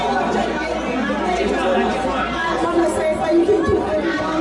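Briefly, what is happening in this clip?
Crowd chatter: many voices talking at once in a large hall.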